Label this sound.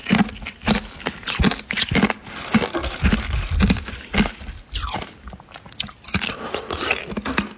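ice chewing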